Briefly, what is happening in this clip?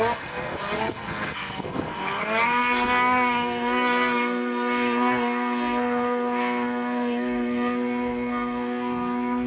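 Snowmobile engine revving unevenly, its pitch rising and falling.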